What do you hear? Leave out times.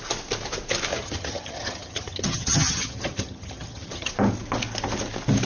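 English setter puppies scuffling on newspaper and cardboard.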